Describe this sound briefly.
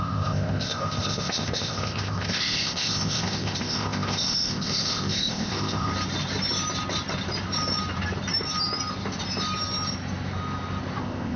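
Caterpillar 320 hydraulic excavator's diesel engine running steadily.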